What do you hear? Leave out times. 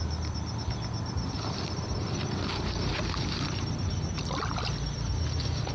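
Steady, high, rapidly pulsing insect trill like a cricket's.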